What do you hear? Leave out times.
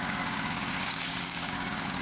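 Small engine of a walk-behind Christmas-tree stem-pruning machine running steadily.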